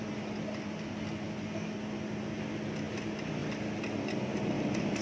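Stick-welding arc from a repaired Rilon ARC 120A IGBT inverter welder burning a 2.6 mm electrode, a steady sizzle with sharp crackles that come more often in the second half, over a steady low hum. The arc strikes and holds normally: the sign that the welder works again after its IGBTs and PWM circuit were repaired.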